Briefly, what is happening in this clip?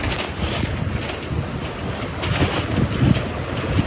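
Typhoon wind blowing hard and steadily, swelling in gusts, with scattered sharp knocks and clatters throughout.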